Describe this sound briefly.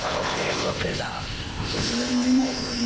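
A motor running steadily.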